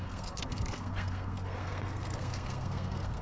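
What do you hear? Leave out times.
Climbing gear clinking and hands scuffing on granite as a climber moves up a crack, with scattered short clicks over a steady low hum.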